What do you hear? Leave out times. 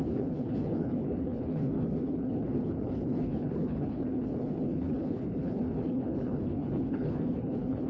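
Steady cabin drone of an Airbus A320-214 in flight, heard inside the passenger cabin: the low, even noise of its CFM56 turbofan engines and the air rushing past the fuselage.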